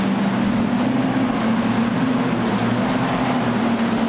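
Quad outboard engines on a large sportfishing boat running hard under throttle, a steady engine hum that wavers slightly in pitch, over the rush of churning water and spray around the hull.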